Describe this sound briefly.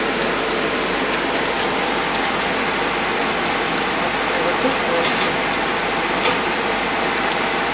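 Young hedgehogs lapping and slurping milk from shared bowls: a steady mass of soft wet smacking, with a few faint clicks.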